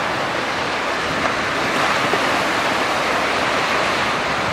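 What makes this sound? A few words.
ship wake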